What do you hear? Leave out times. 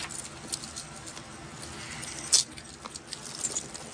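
Metallic jingling and clicking of police handcuffs being put on a kneeling man's wrists.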